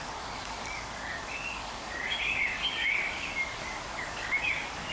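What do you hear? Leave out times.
Songbirds singing, many short phrases overlapping.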